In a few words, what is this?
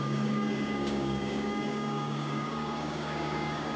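vacuum cleaner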